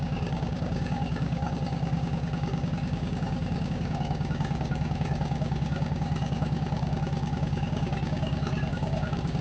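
Honda Shadow VT1100's V-twin engine idling steadily with an even exhaust pulse, running so the rewelded exhaust pipes can be checked for leaks.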